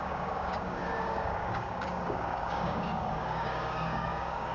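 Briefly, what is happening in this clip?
Tractor-driven straw bedding chopper running steadily while it shreds bales and blows the straw out, an engine rumble with a steady whine on top.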